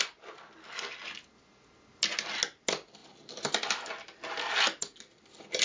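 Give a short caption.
Irregular clicks and taps of small hard objects being handled and pressed on a desktop, coming in short clusters with brief pauses between them.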